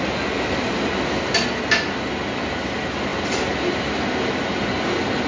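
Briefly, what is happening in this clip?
Steady workshop machinery hum.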